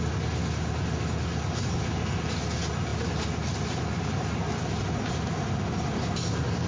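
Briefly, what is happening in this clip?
A commuter train running, heard from inside the carriage: a steady low rumble with a few faint clicks.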